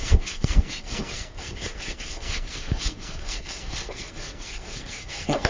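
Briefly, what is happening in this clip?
Sandpaper rubbed by hand in rapid, even back-and-forth strokes over body filler on a cracked steering wheel rim, smoothing the repair.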